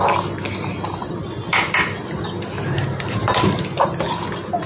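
Spoon mixing yogurt-marinated chicken in a glass bowl: soft wet squelching, with several sharp clinks of the spoon against the glass.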